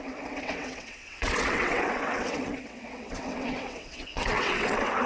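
Mountain bike riding a dirt jump line: knobbly tyres rolling on packed dirt, with two sudden thumps about a second in and again about three seconds later, each followed by a rush of tyre noise as the bike lands and rolls on.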